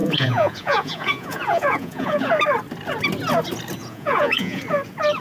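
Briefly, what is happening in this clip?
Francolins (teetar) giving a busy run of short, squeaky, chattering calls, one after another throughout. A lower wavering sound.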